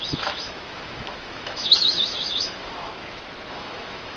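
Bird chirping: three short, rapid warbling phrases, high-pitched, the first one right at the start, the second about two seconds in, the last near the end.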